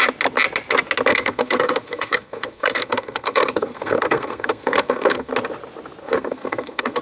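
Rapid, irregular clicking and rustling of plastic trim and wiring as a gloved hand works inside a dashboard opening.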